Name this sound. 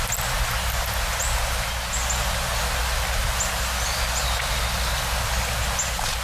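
cardinal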